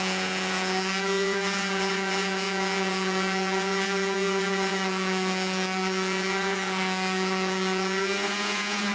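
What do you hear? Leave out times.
Oscillating multi-tool with a saw blade cutting into a thick slab of wood: a loud, steady buzz with a strong hum.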